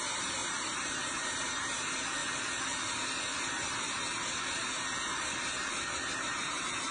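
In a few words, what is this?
hair dryer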